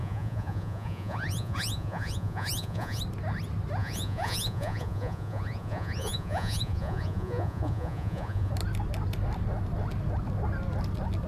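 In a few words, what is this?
guinea pig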